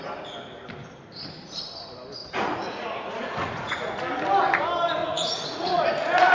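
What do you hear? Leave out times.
Live basketball game on a hardwood gym floor: the ball bouncing, and players calling out and chattering throughout, echoing in the hall.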